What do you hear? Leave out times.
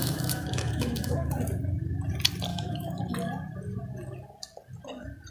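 Close-miked chewing of crispy fried vegetable fritters (bakwan): crunching with wet mouth clicks and smacks.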